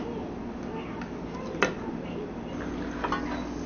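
A metal spoon scooping sugar out of a ceramic canister, with light scraping and two sharp clinks of the spoon on the dishes, the louder one a little under two seconds in.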